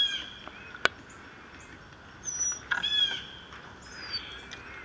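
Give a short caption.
Birds calling.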